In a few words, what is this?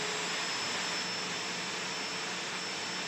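circular saw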